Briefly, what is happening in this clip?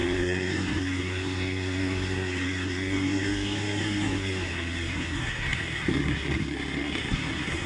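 Honda TRX250EX sport ATV's single-cylinder four-stroke engine running at low trail speed, its pitch rising and falling with the throttle several times. A few sharp clunks from the quad jolting over bumps.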